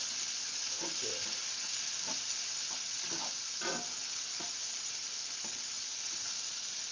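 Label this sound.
frying vegetables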